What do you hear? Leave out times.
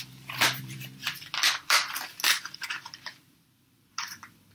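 Foil Yu-Gi-Oh booster pack wrappers crinkling and crackling in irregular bursts as the packs are handled.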